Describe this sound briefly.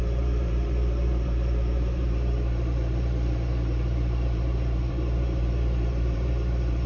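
A steady, low machine hum.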